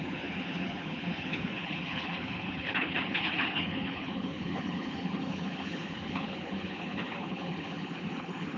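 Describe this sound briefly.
Diesel engines of two tracked hydraulic excavators, a JCB JS215 and a Tata Hitachi 210, running steadily under working load.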